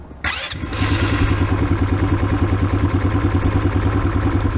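The electric starter of a SkyBike Hyper 200L ATV cranks briefly about half a second in, and its single-cylinder four-stroke, air-cooled 200 cc engine catches at once: a cold start. The engine then settles into a steady, evenly pulsing idle.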